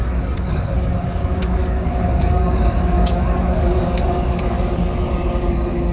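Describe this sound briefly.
Slow freight train passing: a steady rumble of autorack cars rolling on the rails.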